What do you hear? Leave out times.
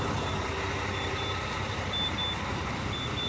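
Volvo semi-truck diesel engine idling steadily.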